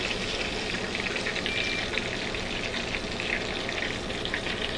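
Chicken nuggets deep-frying in hot oil: a steady sizzle with small pops. The sizzle has died down, the sign that the chicken is done.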